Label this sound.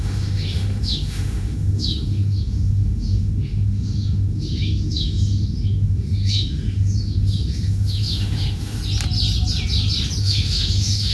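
bird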